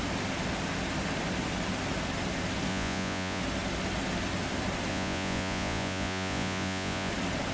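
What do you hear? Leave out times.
Steady mechanical hum with hiss, unchanging throughout.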